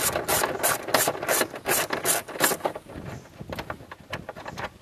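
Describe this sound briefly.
Hand ratchet wrench clicking in fast runs as the fan shroud bolts are turned out.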